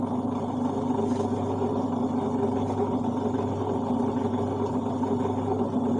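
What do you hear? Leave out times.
Electric sewing machine stitching free-hand embroidery, running steadily with a constant hum.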